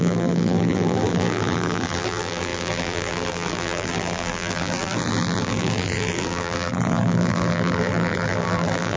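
A pack of motocross dirt bikes racing at full throttle, many engines running together, the revs rising and falling as riders shift and brake.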